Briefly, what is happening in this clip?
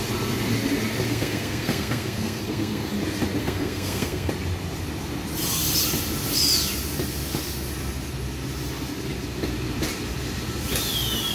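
V-set double-deck intercity electric train passing close by: a steady rumble of wheels on rail.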